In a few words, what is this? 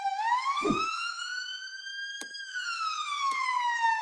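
siren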